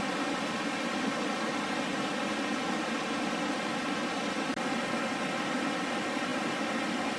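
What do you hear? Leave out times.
Water pouring down a cascading three-tiered waterfall: a steady, unbroken rush with no change in level.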